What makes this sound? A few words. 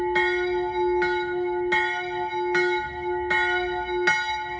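church bell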